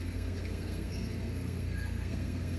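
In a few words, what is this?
dump truck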